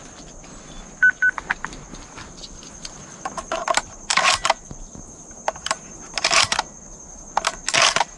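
Clicks and short bursts of rustling, with two brief beeps about a second in, over a thin steady high-pitched tone.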